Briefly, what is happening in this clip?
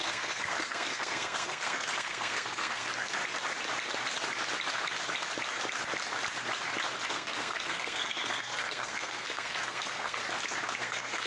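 A small group applauding: many hands clapping in a dense, steady patter.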